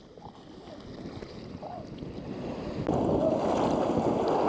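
Whitewater rapids rushing past a camera riding at the water's surface. The rush grows steadily louder, then a sharp splash about three seconds in leaves it loud.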